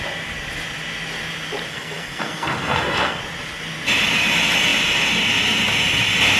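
Steam locomotive hissing steam loudly and steadily, starting abruptly about three and a half seconds in over a low rumble. Before that there is a steadier, quieter background with a few faint scrapes.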